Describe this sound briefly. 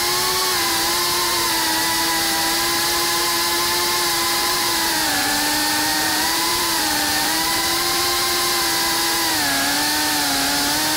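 FPV quadcopter's brushless motors and propellers whining loudly, heard from the onboard camera, the pitch rising and falling with the throttle.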